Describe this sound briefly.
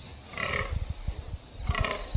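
Fallow buck groaning in the rut, a rutting call of dominance.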